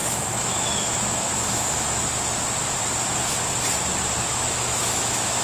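A steady high-pitched insect trill, unbroken, over a faint low background rumble.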